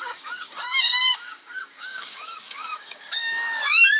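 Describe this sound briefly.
A hungry young kitten mewing over and over while being bottle-fed milk: a run of short, high cries.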